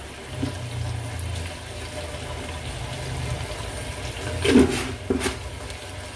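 Mixed vegetables cooking in a non-stick wok: a steady low hum with a faint hiss from the pan. Two brief louder stirring sounds come about four and a half seconds in.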